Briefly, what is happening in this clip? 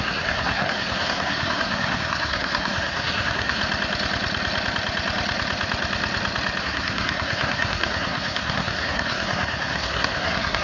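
Yanmar single-cylinder diesel engine of a two-wheel hand tractor running steadily while plowing wet paddy mud.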